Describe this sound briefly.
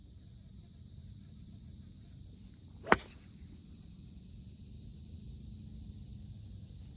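A golf club strikes a ball off the fairway turf.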